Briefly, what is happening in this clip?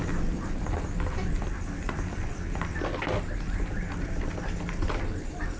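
Small plastic clicks and taps as propellers are fitted and screwed onto the motors of a Global Drone X183 GPS quadcopter.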